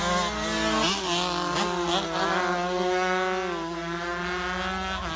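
135cc racing motorcycles running at high revs as they pass on the track. The engine note climbs, dips sharply and climbs again several times.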